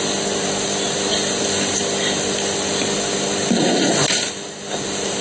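A steady machine-like hum, as from a small motor, with one short louder sound about three and a half seconds in.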